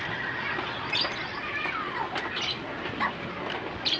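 Squeaks of a cloth rubbing over the wet plastic bodywork of a Yamaha Mio i 125 scooter as it is wiped dry. There are several short high squeaks, with one sliding down in pitch about two seconds in.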